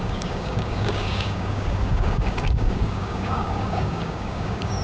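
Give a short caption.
Handling noise in an aluminum fishing boat: scattered clicks and light knocks while a caught panfish is unhooked, over a low hum that comes and goes.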